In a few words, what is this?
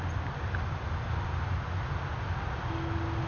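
wind chimes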